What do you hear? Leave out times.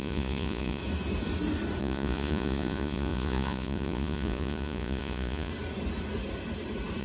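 Loaded open-top freight cars of a rock train rolling past close by: a steady rumble and rattle of steel wheels on the rail, with occasional sharper clanks.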